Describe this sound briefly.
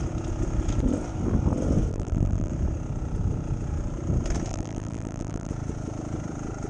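Beta Xtrainer's two-stroke dirt bike engine under way on a trail, revving up and down with each throttle change, with clatter from the bike.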